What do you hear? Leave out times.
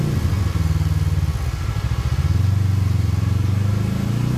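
Side-by-side UTV engine heard from inside the open cab while driving a dirt trail.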